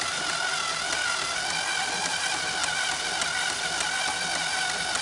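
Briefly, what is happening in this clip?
Electric screwdriver motor running steadily with a high whine as it spins a 4-inch PVC pipe. Over it is the hiss of 220-grit sandpaper rubbed by hand against the turning pipe.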